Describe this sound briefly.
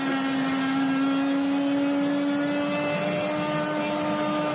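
Worx Sonicrafter cordless oscillating multitool cutting into a chipboard strip with a plunge-cut blade: a steady high buzz whose pitch sags and recovers several times as the blade bites and is eased back.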